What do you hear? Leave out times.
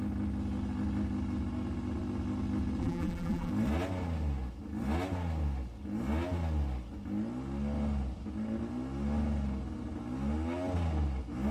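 Motorcycle engine running steadily.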